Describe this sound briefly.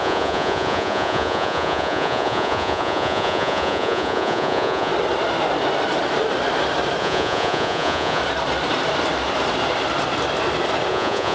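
Postojna Cave's open mini-train running steadily along its track through the cave tunnel, heard from aboard a carriage.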